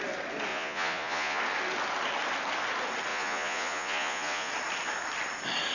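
Congregation applauding, a faint steady clapping.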